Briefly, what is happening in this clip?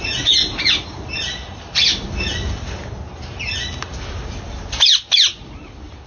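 Indian ringneck parakeets squawking.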